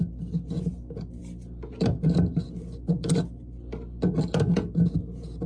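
A metal wrench clicking and scraping in short bursts against the brass compression nut of a toilet shutoff valve as the supply-line connection is tightened, over a steady low hum.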